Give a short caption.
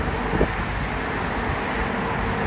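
Distant Airbus A320-family jet airliner taxiing, its engines a steady rumble, with a few gusts of wind thumping on the microphone.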